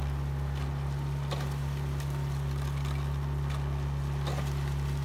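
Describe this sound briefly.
Motorboat engine running steadily, a low even hum.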